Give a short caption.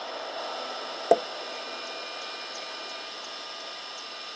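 Running noise of a red ÖBB electric passenger train fading away into the distance, leaving a faint steady hiss with a few thin high tones.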